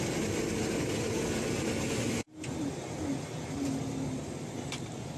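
Steady engine and road noise heard inside a moving vehicle. It cuts off abruptly about two seconds in and resumes at a lower level, with a single brief click near the end.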